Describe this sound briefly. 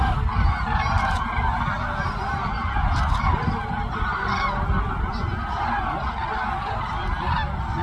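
A flock of common cranes calling in flight, many trumpeting calls overlapping continuously, over a low rumble.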